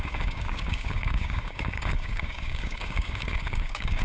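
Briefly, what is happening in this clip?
Mountain bike riding fast down a rocky singletrack, recorded on a GoPro Hero HD: a steady rumble of wind on the microphone and tyres on stone, with frequent sharp knocks and rattles from the bike over bumps.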